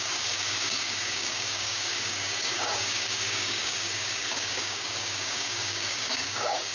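Boiled chickpeas frying in hot ghee in an aluminium kadhai: a steady sizzle while a metal spatula stirs them, with scattered clinks and scrapes of the spatula against the pan, the loudest near the end.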